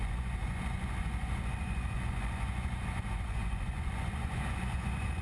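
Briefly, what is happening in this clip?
1948 Piper PA-15 Vagabond's small four-cylinder air-cooled engine and propeller running steadily in flight, heard from inside the cockpit.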